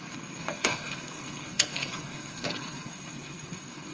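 Sausages and shrimp sizzling in a pan: a steady frying hiss, with three sharp clicks about a second apart.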